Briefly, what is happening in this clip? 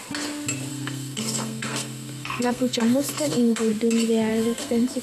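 A metal ladle stirring and scraping small shrimp around a black iron kadai, making repeated clinks and scrapes of metal on metal over the sizzle of frying.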